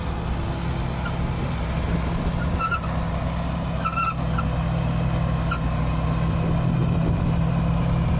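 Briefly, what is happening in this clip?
Caterpillar D4H crawler dozer's diesel engine running steadily under load while it pushes dirt, along with the noise of its tracks.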